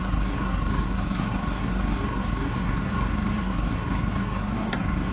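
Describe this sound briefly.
A boat engine idling steadily, with an even pulsing beat.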